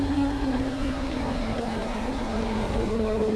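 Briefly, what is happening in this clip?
Suzuki GSX-R600 sport bike's inline-four engine running at steady road speed. Its note climbs slowly and drops quickly a few times as the revs change, under a low rush of wind noise.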